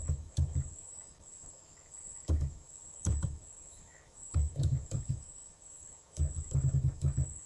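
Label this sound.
computer keyboard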